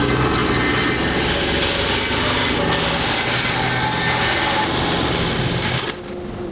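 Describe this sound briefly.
Grizzly G0513 17-inch bandsaw cutting a small mesquite log held on a sled.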